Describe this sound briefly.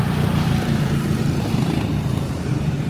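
A motorcycle engine running at low revs as the bike rides slowly past.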